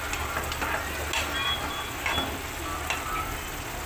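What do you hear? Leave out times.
Ground pork and potato stew simmering and bubbling in a frying pan over a gas burner.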